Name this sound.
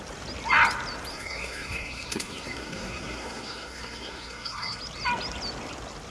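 goose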